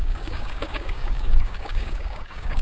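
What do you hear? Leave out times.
Water splashing and trickling in a shallow fish pond, with many small irregular splashes and drips over a low rumble, as a fishing net is worked through the water.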